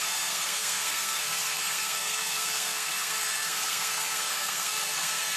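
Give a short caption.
Kobalt cordless drill running steadily under load, drilling a hole with a small bit into a metal pulley.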